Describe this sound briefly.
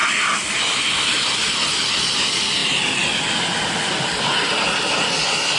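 High-pressure washer jet spraying water onto a car's bodywork and wheel: a steady, loud hiss of spray.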